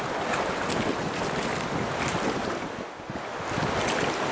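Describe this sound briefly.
Wind blowing across the microphone over open sea.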